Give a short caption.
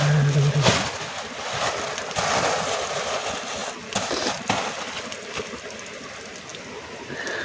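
Stream water running over rock while a hand rubs and swishes water inside an aluminium cooking pot being washed.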